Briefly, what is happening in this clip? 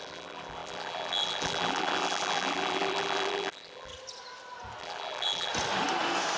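Basketball arena sound: the ball bouncing on the court and crowd noise with shouts.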